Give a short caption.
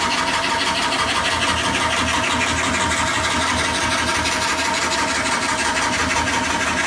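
Homemade drill-powered scroll saw running steadily, its fret blade sawing through thin plywood with a fast, even rasping over the steady whine of the cordless drill that drives it.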